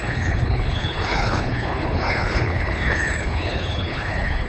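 Crows cawing, a few calls about a second apart, over a low steady rumble.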